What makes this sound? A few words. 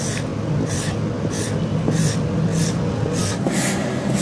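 marker pen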